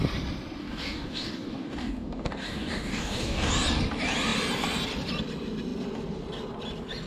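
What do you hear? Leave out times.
Traxxas Wide Maxx electric RC monster truck driving over grass, its motor and drivetrain whine rising and falling as the throttle is worked. A few heavy thumps as it bumps and lands.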